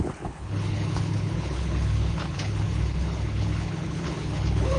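Inboard engines of a 2006 Meridian 341 motor yacht cruising underway, a steady low drone that sets in under a second in.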